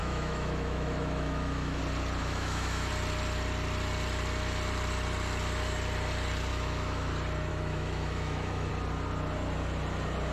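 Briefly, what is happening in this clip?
Small gas engine of a Timberwolf Alpha 6 hydraulic log splitter running steadily.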